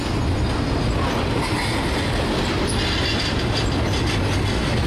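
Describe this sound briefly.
Union Pacific freight locomotives' air horn sounding several blasts at a grade crossing.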